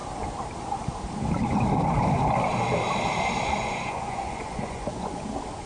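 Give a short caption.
A scuba diver breathing through a regulator underwater.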